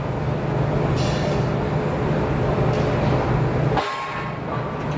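Steel strips cut from railroad track clanking and scraping as they are handled and slid onto a wooden table, over a steady hum of workshop machinery. Brief sharp metallic hits come about a second in, at about three seconds and at about four seconds.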